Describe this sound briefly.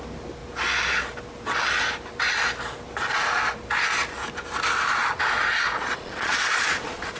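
Black felt-tip marker drawing short strokes on a paper plate.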